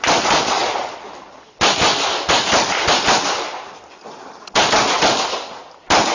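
Handgun shots fired in quick strings, each crack trailing off in echo: one shot just after the start, a rapid run of several about one and a half seconds in, then more shots later in pairs.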